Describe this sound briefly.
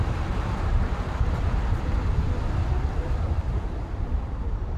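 Car driving along a road: a steady, loud low rumble of road and wind noise.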